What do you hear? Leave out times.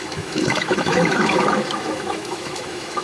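Scuba diver breathing through a regulator underwater.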